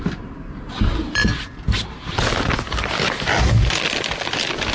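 Drinking glasses clink together once, with a brief ring, then several seconds of rustling and crinkling as the box and its contents are handled.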